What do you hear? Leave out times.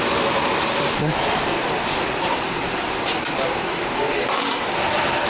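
Commercial kitchen ambience: a steady roar of ventilation and burners with background voices and scattered clicks of utensils. Fried chicken is being tossed by hand in sauce in a stainless-steel bowl.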